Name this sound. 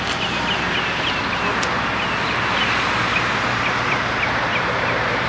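bird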